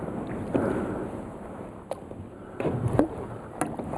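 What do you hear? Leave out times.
Water sloshing and splashing against a small boat on the river, with a few light knocks and clicks.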